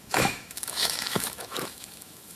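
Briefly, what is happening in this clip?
Glossy slime stretched and squeezed by hand: a string of sharp, sticky pops and snaps, a couple of them loud, with stretches of fine crackling between them.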